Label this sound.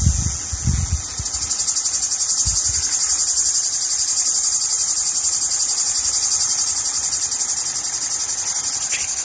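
insects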